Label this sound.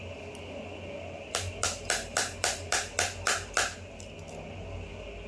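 metal clicks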